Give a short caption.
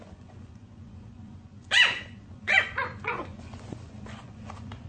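Small white fluffy puppy yapping in short bursts.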